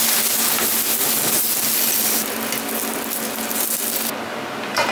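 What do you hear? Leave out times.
Pot of pork bones at a rolling boil, bubbling steadily while metal tongs turn the bones, with a few sharp metal knocks.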